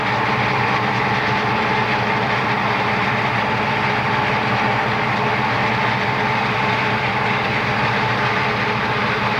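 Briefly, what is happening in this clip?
Southern Pacific diesel-electric locomotives, an SD45T-2 among them, running steadily under power as the train rolls by, heard from a moving car travelling alongside the track.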